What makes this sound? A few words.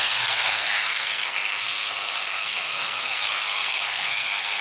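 hedge trimmer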